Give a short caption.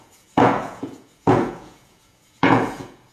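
Wooden rolling pin worked back and forth over a sheet of pasta dough on a wooden pastry board.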